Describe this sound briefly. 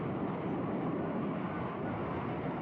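Jet engines of a Blue Angels F/A-18 Hornet making a fast pass.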